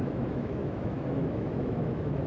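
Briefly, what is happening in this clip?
Indistinct hubbub of a crowd milling about, over a steady low rumble.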